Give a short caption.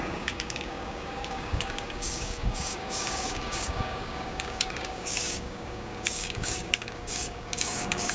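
Aerosol spray can of primer sealer spraying in a series of short hissing bursts, some longer than others, as primer is laid onto a motorcycle fairing.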